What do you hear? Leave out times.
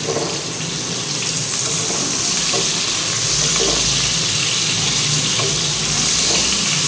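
Sliced onions sizzling in hot oil in a pan as they are fried toward light brown, with a spoon scraping and knocking against the pan as they are stirred.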